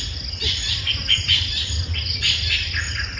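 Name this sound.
insects and birds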